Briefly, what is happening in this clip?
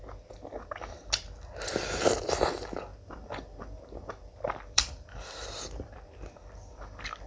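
Close-miked mouth sounds of eating rice and curry by hand: steady chewing with many small wet clicks and smacks.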